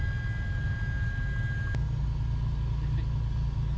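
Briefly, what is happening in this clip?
Single-engine piston aircraft engine and propeller, heard loud from inside the small cabin as the plane rolls along the runway; the engine note shifts several times as power changes. A thin high steady tone comes and goes over it.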